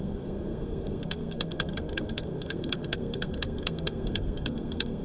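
A rapid run of light clicks, about six a second, starting about a second in and stopping near the end, made while scrolling through a Kodi menu list.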